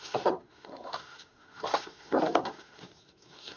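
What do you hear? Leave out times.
Sheets of cardstock and specialty paper being handled and leafed through, rustling and sliding against one another in several separate swishes.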